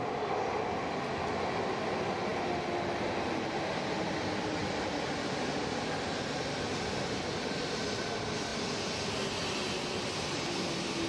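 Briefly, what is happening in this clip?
A coupled 400 series and 200 series Shinkansen train, 17 cars long, running past at close range: a steady loud rumble and rush of wheels on rail.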